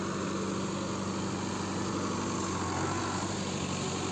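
Sonalika tractor's diesel engine running steadily as it pulls a loaded trailer of paddy through harvested field stubble.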